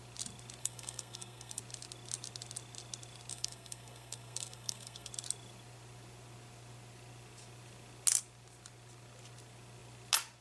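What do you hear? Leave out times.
Small metallic clicks, taps and scrapes as a screwdriver works on a brass Medeco Biaxial lock cylinder and its parts are handled while it is taken apart.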